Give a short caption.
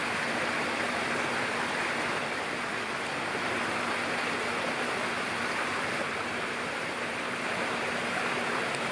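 Steady rush of running water with a faint low hum underneath. No bird calls stand out.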